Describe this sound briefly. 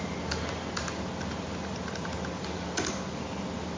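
Key presses on an Acer Aspire 3 laptop keyboard: about five separate, sparse clicks over a faint steady hum.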